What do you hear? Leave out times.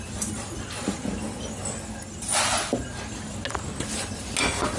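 Hand tools clicking and clinking on metal engine parts as an L-wrench is fitted to a 12 mm bolt by the timing belt tensioner. The clinks are scattered and irregular.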